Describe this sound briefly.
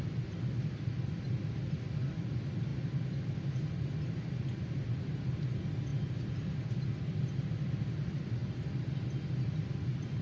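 Steady low rumble of an airliner cabin in flight: engine and airflow noise, even throughout.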